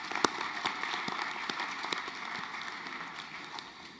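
Audience applauding, with one pair of hands clapping louder about twice a second over the crowd's clapping; the applause slowly fades toward the end.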